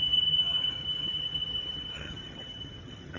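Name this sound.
interval timer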